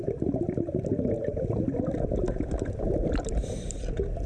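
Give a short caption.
Underwater sound of scuba diving heard through a camera's waterproof housing. A steady low rumble of water and regulator exhaust bubbles runs throughout.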